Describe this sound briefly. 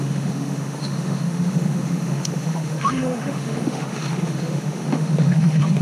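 Kayak paddle strokes: blades dipping into the river and water dripping and splashing off them in scattered small ticks, over a steady low sound of water moving along the hull.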